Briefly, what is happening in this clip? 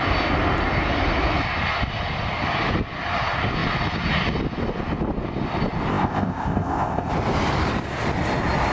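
Jet airliner engines running: a loud, steady rush of engine noise.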